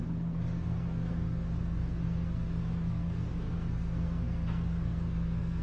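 A steady, unchanging machine hum with a constant low pitch and a rumble beneath it, with a faint click about four and a half seconds in.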